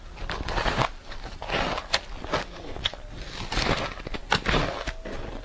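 A person biting into and chewing soft shaved ice, an irregular run of crunches and crackles.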